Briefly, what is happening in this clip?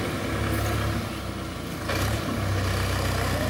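Force Balwan tractor's diesel engine running steadily under load while it drives a rotary tiller through the soil.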